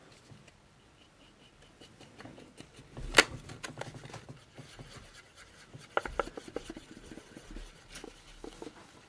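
Paintbrush stirring and mixing enamel paint in a clear plastic tray, faint scraping and tapping, with a sharp plastic click about three seconds in and a few more clicks past the middle.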